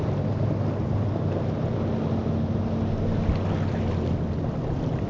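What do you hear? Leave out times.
Boat engines droning as boats run through rough inlet water, with waves and wake splashing and wind buffeting the microphone.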